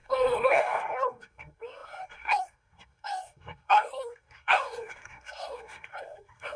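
Norfolk terrier giving a string of excited whining cries in greeting, short pitched calls that mostly slide down in pitch, with a longer wavering cry about half a second in.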